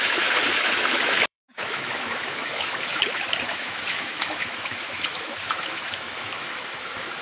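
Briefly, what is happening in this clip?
Shallow stream rushing over rocks, a steady wash of water.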